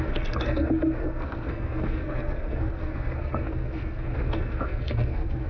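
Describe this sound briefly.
Mountain bike riding over a wet gravel road, heard through a bike-mounted action camera: a continuous low wind rumble on the microphone, with scattered clicks and rattles from the tyres and bike.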